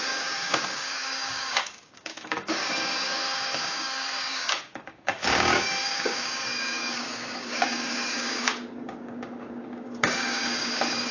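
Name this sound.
electric screwdriver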